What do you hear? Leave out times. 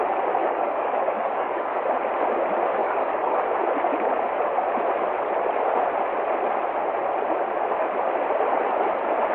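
Small rocky stream rushing and splashing over stones in a small cascade, a steady, even flow of water.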